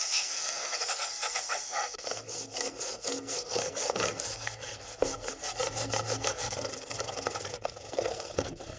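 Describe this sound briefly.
A toothbrush scrubs quickly back and forth over the grimy push-button switch contacts of a blender base.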